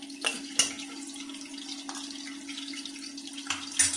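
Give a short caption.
Chopped onions sizzling in hot oil in an aluminium pressure cooker, with a steady hiss and a few sharp clinks of a steel spoon against the plate and cooker rim as the onions are scraped in. A steady low hum runs underneath.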